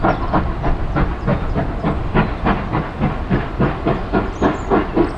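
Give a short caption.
GWR 'Saint' class 4-6-0 No. 2999, a two-cylinder steam locomotive, working a train away with a steady rhythm of exhaust beats that fade as it draws into the distance.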